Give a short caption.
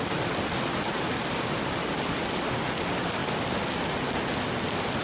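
Heavy rain falling steadily onto puddled pavement. It makes a dense, even hiss of drops splashing into standing water, with faint individual drop ticks scattered through it.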